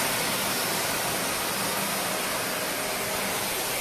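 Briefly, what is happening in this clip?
Shark upright vacuum cleaner running on carpet: a steady rush of air with a constant motor tone as it is pushed back and forth.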